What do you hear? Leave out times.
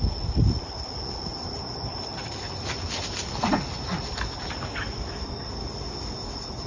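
Two corgis playing on a grass lawn, scuffling and panting.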